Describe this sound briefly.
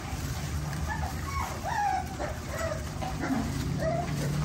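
A litter of young American bully puppies whining and yipping, many short high whimpers overlapping, over a low steady hum.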